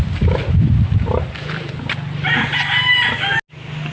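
A rooster crowing, starting a little past halfway and cut off suddenly near the end.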